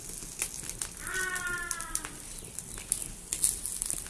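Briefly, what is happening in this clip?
Wood fire crackling and popping in an open hearth.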